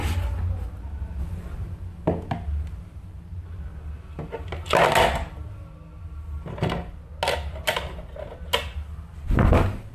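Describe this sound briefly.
Objects being handled and set down.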